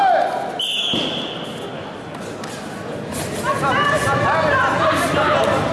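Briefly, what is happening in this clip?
Coaches and spectators shouting in a large, echoing sports hall during a full-contact karate bout, with scattered thuds of strikes and footwork on the mat.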